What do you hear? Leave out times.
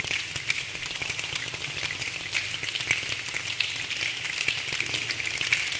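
A large choir imitating a rainstorm with their hands.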